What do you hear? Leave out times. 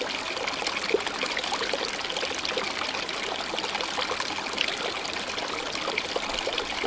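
Close-up of a small stream of river water trickling and splashing over rock into a narrow channel: a dense, steady splashing.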